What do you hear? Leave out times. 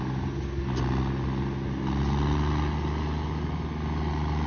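John Deere tractors' diesel engines running hard under full load, hitched back to back and pulling against each other in a tug-of-war.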